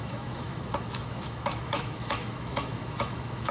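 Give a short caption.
Kitchen knife chopping tomato and onion on a wooden cutting board.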